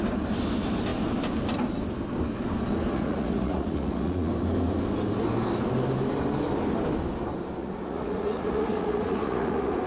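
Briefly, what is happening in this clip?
Moscow Metro train pulling out of a station and accelerating into the tunnel, heard from inside the car.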